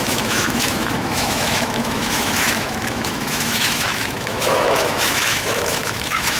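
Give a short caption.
Footsteps crunching and rustling through dry fallen leaves, an irregular run of short crackles over a steady outdoor hiss.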